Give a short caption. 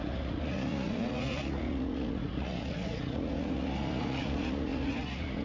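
Dirt bike engine heard up close from the rider's helmet, revving up and down over and over with the throttle and gear changes while riding an off-road course.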